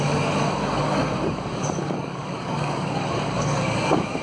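Moving bus: steady engine and road noise, with wind on the microphone and a brief knock about four seconds in.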